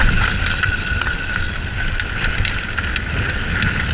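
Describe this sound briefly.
Mountain bike riding fast down a dirt trail, heard from a chest-mounted GoPro.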